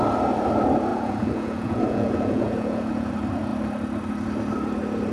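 Motorcycle cruising at highway speed: a steady engine hum under continuous wind and road rumble.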